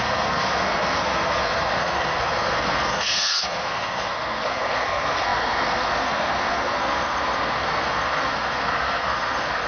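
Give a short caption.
BNSF diesel locomotives moving slowly past, a steady mix of engine and rail noise that slowly fades.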